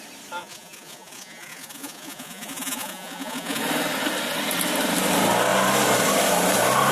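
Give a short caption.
Suzuki Grand Vitara 2.0-litre petrol engine revving under load as the 4x4 drives up a loose dirt slope. The revs rise and drop several times.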